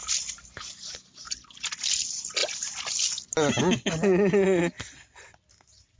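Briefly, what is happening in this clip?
Water splashing and dripping off hands onto a PVC pipe lying in wet mud, with wet squelching and rubbing as the pipe is handled.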